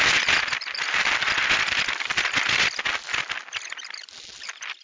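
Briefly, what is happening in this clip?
A small group of people applauding.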